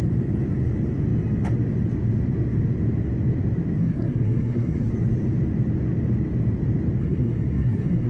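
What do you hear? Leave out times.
Steady low roar of cabin noise inside an Airbus A330-900neo on approach, from airflow and its Rolls-Royce Trent 7000 engines.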